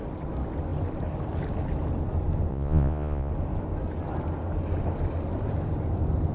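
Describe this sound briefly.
Steady wind rumbling on the microphone over the low wash of the sea against shoreline rocks.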